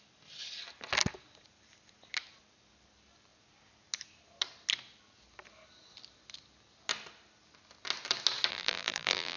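Plastic Littlest Pet Shop toy figures and toy furniture tapped and set down on a tabletop: scattered single clicks, then a quick run of taps near the end.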